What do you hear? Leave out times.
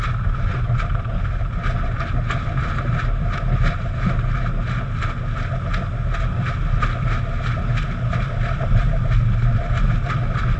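Wind buffeting the microphone over water rushing along the hull of a racing yacht under sail, a steady rumble and hiss.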